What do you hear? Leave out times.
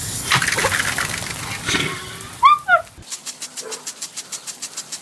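A garden hose running onto a wet concrete patio.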